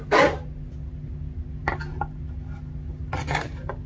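Handling noise from a metal violin-maker's thickness caliper being picked up and set against a violin's top plate to gauge the plate's thickness. It gives a short rustle about half a second in, a few light clicks around two seconds, and another brief rustle near the end, over a faint steady hum.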